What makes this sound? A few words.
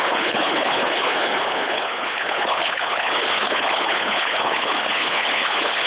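water splashing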